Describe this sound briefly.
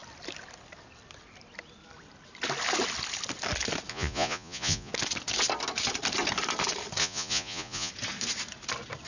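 A hooked carp splashing at the water's surface.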